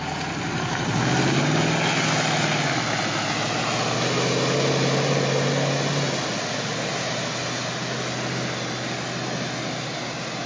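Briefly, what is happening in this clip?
Chevrolet K5 Blazer's engine revving hard as it drives through a mud pit.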